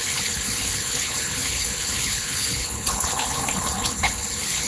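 Water running steadily from a tap into a sink, splashing over a whetstone and diamond lapping plate held in the stream, with a few light clicks about three and four seconds in.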